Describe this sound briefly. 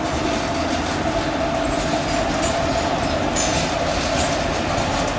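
Indian Railways freight train of covered box wagons and car carrier wagons rolling past, wheels clicking steadily over the rail joints.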